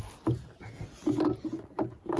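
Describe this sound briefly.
A run of five or six knocks and clunks on a small boat.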